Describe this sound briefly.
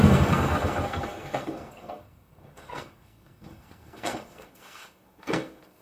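Riding lawn mower engine running.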